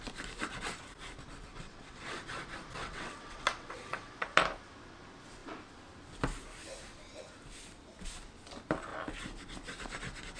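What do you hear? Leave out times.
Bone folder rubbing over the paper of a book's endpaper, mixed with paper handling and sharp knocks of the book and tools against a wooden table.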